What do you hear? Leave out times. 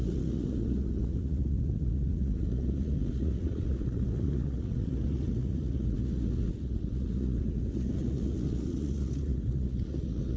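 Strong wind rumbling steadily on the microphone, loud and low, over the wash of surf breaking on the rocks, which swells now and then.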